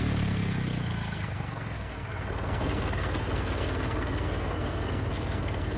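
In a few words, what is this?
tractor engine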